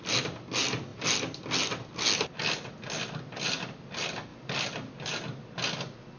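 Socket ratchet wrench clicking steadily, about two clicks a second, as it drives lag screws through a plastic dispenser back plate into the wall. The clicking stops about six seconds in, with one last click shortly after.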